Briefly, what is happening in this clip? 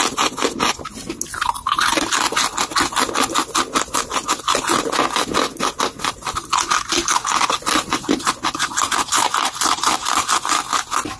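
Charcoal being bitten and chewed close to the microphone: a dense, rapid run of crisp cracks and crunches.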